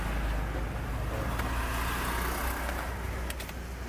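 Steady low rumble of street traffic with motorbikes, and a few short sharp clicks about three and a half seconds in.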